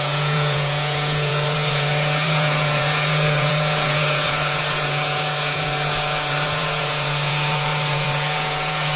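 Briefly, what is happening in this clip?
Handheld rapid release therapy vibration device buzzing steadily with a low, even hum as it is pressed against the shoulder and trapezius muscles.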